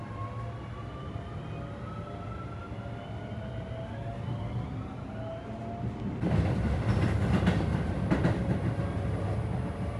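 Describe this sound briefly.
Electric train running.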